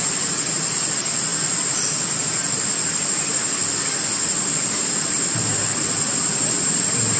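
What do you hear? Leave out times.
Steady high-pitched insect chorus, one unbroken tone.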